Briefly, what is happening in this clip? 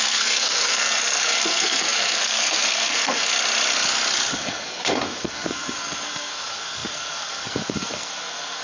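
Chevrolet Aveo 1.2 four-cylinder petrol engine idling steadily, heard close in the open engine bay.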